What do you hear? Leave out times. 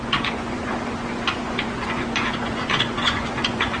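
Irregular light metallic clicks and scrapes as steel parts of an M1 Garand action are slid and fitted into the greased receiver by hand.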